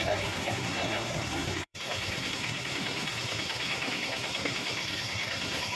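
Street noise: a vehicle engine running near idle under faint, indistinct voices. The sound drops out sharply for a moment about one and a half seconds in.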